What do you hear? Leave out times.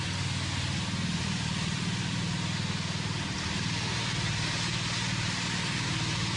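Petrol-engined walk-behind power float running steadily, its float pan going over the fresh concrete slab to knock down ridges and bumps before polishing.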